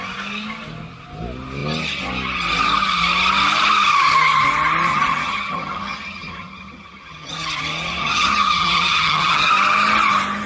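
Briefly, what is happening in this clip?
Cars drifting in tight circles, their tyres squealing continuously while the engines are revved up and down over and over to hold the slide. The noise fades and swells again a few times as the cars circle near and away.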